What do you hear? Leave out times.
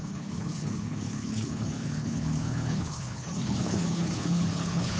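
A motor engine running off-camera, a steady low drone that grows louder.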